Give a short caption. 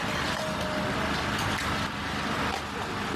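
Metal ladle and spatula clanking and scraping against a large wok as fried rice and fried vermicelli are tossed: irregular sharp clanks over a steady hiss.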